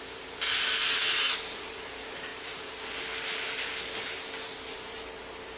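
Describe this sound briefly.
Dental surgery sounds: a steady low equipment hum.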